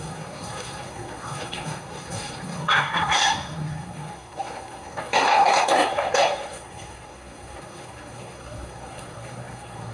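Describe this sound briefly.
A spatula scraping and knocking against a karahi as pieces of hilsa in mustard gravy are turned over.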